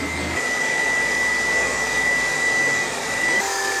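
Steady hiss of steam from the standing steam locomotive ΔΚ8.001, with a thin high steady tone running through it.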